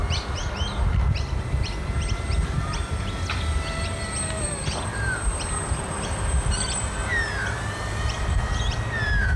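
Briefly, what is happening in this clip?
Many birds calling: quick repeated chirps and short sliding whistles throughout, over a low rumble of wind on the microphone.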